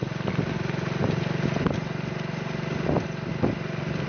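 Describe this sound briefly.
Motorcycle engine running steadily at low speed, with wind rushing over the microphone and scattered clicks and knocks.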